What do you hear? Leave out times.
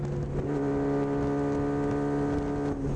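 Honda Hurricane 1000 (CBR1000F) motorcycle's inline-four engine running steadily at highway cruising speed.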